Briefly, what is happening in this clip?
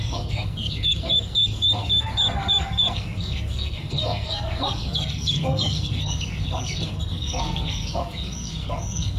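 A brood of newly hatched ducklings peeping constantly, many high short peeps overlapping.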